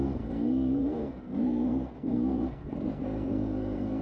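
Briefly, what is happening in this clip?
Enduro motorcycle engine heard close up on a rocky climb, revving up and down with the throttle over and over, with short dips in the revs now and then.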